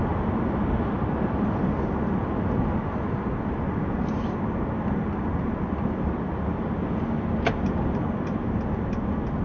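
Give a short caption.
Cabin noise of a 2015 Mercedes-Benz C220d (W205) on the move: steady four-cylinder diesel engine hum with tyre and road noise.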